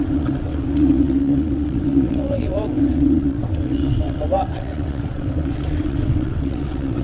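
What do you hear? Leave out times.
Wind rushing over a handheld or bike-mounted camera's microphone, mixed with road traffic noise, while riding a bicycle along a city road.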